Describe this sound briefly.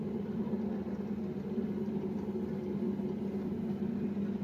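Electric dough-sheeting machine's motor running with a steady, even hum, a constant low tone throughout.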